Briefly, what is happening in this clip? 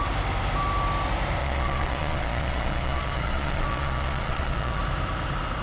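Backup alarm beeping over a diesel heavy truck's engine as a lowbed rig reverses.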